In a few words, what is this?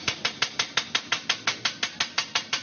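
hammer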